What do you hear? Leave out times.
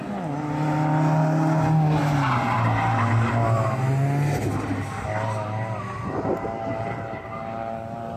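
A sedan's engine revving up and dropping back repeatedly as it is driven hard through corners, with its tires squealing and skidding on the asphalt.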